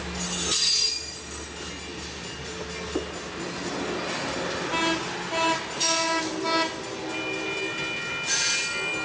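Amtrak Pacific Surfliner passenger cars rolling past close by as the train arrives, wheels and rails clattering. From about four and a half seconds in, the wheels squeal in broken high-pitched tones.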